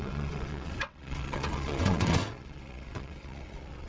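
Steel serving scoop scraping and knocking against steel biryani pots and trays, with a loud burst of scraping about two seconds in and a few sharp clicks, over a steady engine hum.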